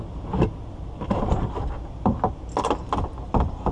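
Handling noise: a series of short clicks and knocks as a small anchor and a retractable dog leash are picked up and moved about inside a plastic kayak.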